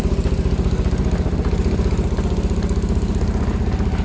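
A motor running steadily with a rapid, even low throb, like an engine at idle.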